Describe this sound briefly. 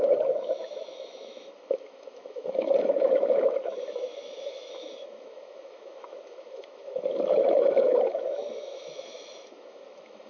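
Scuba diver breathing through a regulator underwater.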